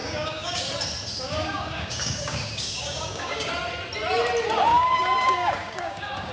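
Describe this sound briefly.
Basketball game on a hardwood gym floor: the ball bouncing and dribbling, sneakers squeaking, and players and spectators calling out.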